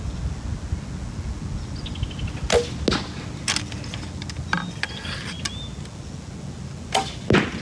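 A Diamond compound bow is shot twice, about four seconds apart. Each shot is a release thump with a short ring, followed about a third of a second later by a sharp crack as the arrow strikes the target.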